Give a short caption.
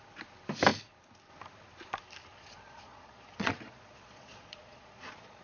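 Handling noises while a wound is stitched: a few scattered sharp clicks and knocks.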